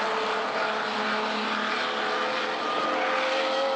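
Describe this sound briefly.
Race car engine running hard on a circuit, its pitch climbing and dropping over and over as the car accelerates and slows.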